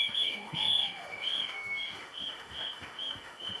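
A run of short, high-pitched chirping notes, about three a second, two pitches together at first and then one, fading towards the end.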